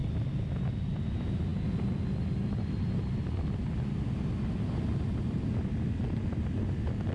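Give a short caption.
Heavy wind rush on the microphone of a sport motorcycle riding at highway speed.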